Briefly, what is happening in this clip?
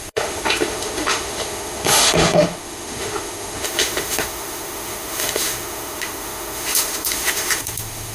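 Small household items being handled and set down on a hard surface: scattered light clicks and knocks.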